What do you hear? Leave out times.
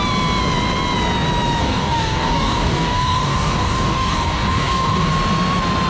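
A QAV cinewhoop FPV drone's motors and ducted props whining at a steady high pitch in flight, the pitch wavering slightly with throttle, over a steady rushing hiss.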